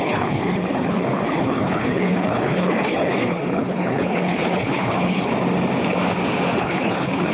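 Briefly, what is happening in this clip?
Kvaerner Fjellstrand Foilcat 35M high-speed ferry's gas turbines running at low power as it manoeuvres slowly alongside a pier to berth. A steady low hum sits under a broad rushing of churned water and wind.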